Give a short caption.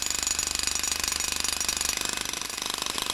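Electric demolition breaker hammering continuously into old, thick, steel-mesh-reinforced concrete foundation.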